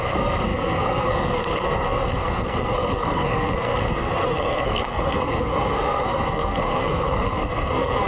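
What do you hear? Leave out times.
Steady rush of wind buffeting a handlebar-mounted action camera on a road bike ridden fast, mixed with tyre and road noise.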